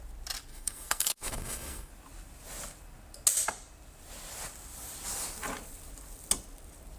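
Plastic clicks and knocks from a small 3D-printed toy cap cannon being handled and reset, with one much louder bang about one and a half seconds in.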